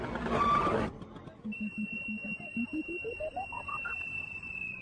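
Film soundtrack effects: a loud rushing noise that cuts off suddenly just under a second in, then a steady high whistle-like tone joined by a quick stepped run of short notes rising in pitch.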